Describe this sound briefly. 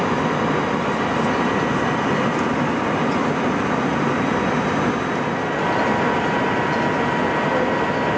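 Airbus A321 cabin noise in cruise: a steady rush of engine and airflow noise, with faint steady high-pitched whine tones running through it.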